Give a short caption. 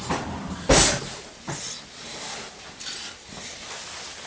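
Kitchen cutlery drawer and metal cutlery clattering as a knife is taken out.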